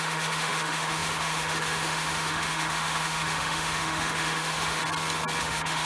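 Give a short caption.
Homemade coaxial helicopter's engine and rotors running steadily at full power, an uneven, spluttering note that the builder puts down to exhaust tuning.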